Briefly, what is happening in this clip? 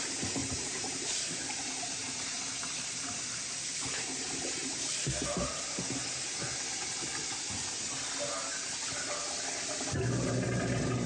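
A few light knocks.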